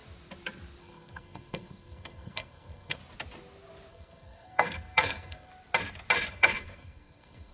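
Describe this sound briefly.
Hammer driving nails into wooden boards, in several runs of quick, sharp blows with pauses between. Faint birdsong between the runs.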